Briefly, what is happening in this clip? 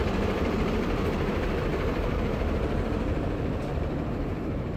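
School bus engine idling, a steady running sound that slowly grows fainter.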